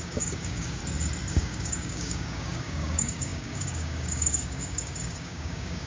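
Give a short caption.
Soft scuffling and rustling of a plush fleece blanket as a cat burrows and plays in it, with scattered small crackles and a low rumble of the phone being handled close by.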